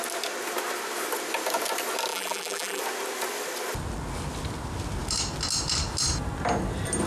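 Scattered light clicks, taps and scraping from hand work on small parts, with no steady machine running.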